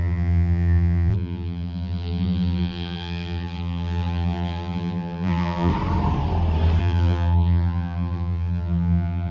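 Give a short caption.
BMW drift cars.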